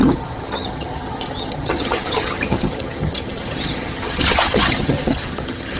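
Hooked crucian carp splashing at the water's surface as it is drawn in on a float rod, with scattered small splashes and knocks and a louder burst of splashing about four and a half seconds in.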